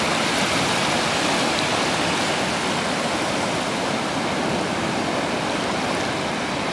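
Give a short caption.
Small surf waves washing onto a flat sandy beach, a steady rushing wash with no distinct breaks.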